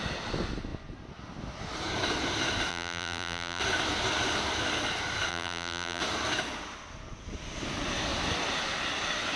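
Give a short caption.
Keikyu electric trains passing through a level crossing at speed.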